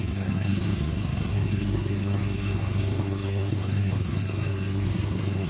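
A steady low drone like an engine running, holding one pitch, with faint steady high-pitched tones above it.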